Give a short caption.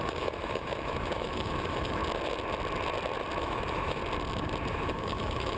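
Longboard wheels rolling fast on asphalt, with wind rushing over the board-mounted camera: a loud, steady rush of rolling noise with only brief slight dips.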